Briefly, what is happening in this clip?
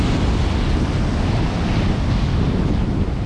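Sea waves breaking and washing in foam around concrete breakwater blocks, with wind buffeting the microphone as a steady low rumble.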